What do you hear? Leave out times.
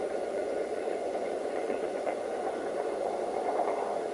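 Diesel train running away from the listener along the line, a steady rumble of engine and wheels.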